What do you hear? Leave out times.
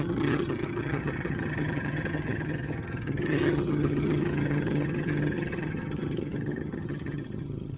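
Enduro motorcycle engine running and revving on a rough off-road trail, its pitch rising and falling, with rattles and scrapes.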